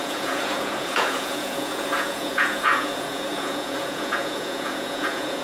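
Potato pieces frying in hot oil, a steady sizzle, with a sharp clink of a metal slotted spoon about half a second in and a few short light taps as the spoon lifts pieces out.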